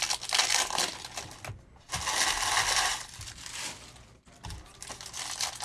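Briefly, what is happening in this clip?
Foil trading-card pack wrappers crinkling and tearing as packs are opened, in several bursts, with cards handled and set down onto stacks in between.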